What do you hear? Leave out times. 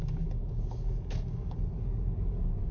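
Car interior noise while driving slowly: a low engine and tyre rumble.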